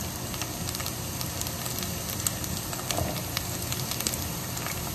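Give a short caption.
Beef cubes and diced bell peppers and onion frying in hot olive oil: a steady sizzle with many small crackles.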